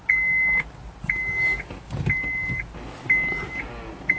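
Car's instrument-cluster warning chime beeping five times, one short high-pitched beep about once a second.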